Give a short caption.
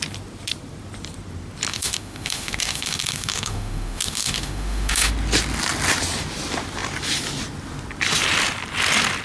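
Wooden toy Shinkansen train cars being handled and coupled together: an irregular run of small clicks and knocks.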